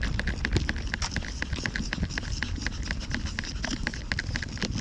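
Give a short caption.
Footsteps and jostling gear of someone walking on a paved path: a quick, irregular run of clicks and taps over a low rumble of wind on the microphone.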